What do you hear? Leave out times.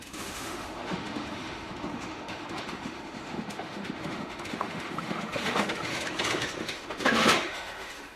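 Compressed-air engine on a homemade test vehicle running under air.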